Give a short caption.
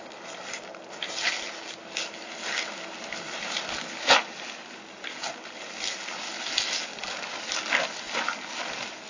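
Solognac camouflage tarp rustling and crinkling as it is shaken out and spread over a hammock ridgeline.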